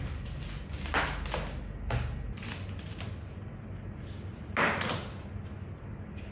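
Small objects and paper packets being set down and slid on a wooden desktop: a few light taps and clicks, the sharpest one about three-quarters of the way in.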